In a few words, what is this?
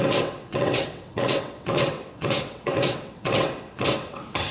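hydraulic pump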